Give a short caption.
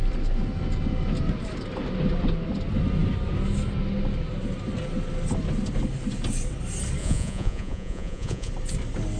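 Volvo L60H wheel loader's diesel engine running under load while pushing snow, heard from inside the cab.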